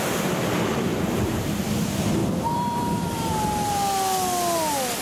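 Sea water surging and spraying through a rocky blowhole: a loud, steady wash of surf and spray with wind buffeting the microphone. About halfway through, a person's long exclamation rises over it and slowly falls in pitch.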